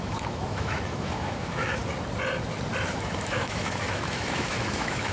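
A dog barking, a quick run of four or five short barks about two seconds in, over steady outdoor background noise.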